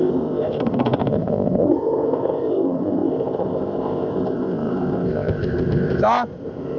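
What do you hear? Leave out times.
Several motorcycle engines revving up and down over and over, their pitch rising and falling in overlapping sweeps over a steady low rumble. The nearest is the rider's own dirt bike, with others riding alongside.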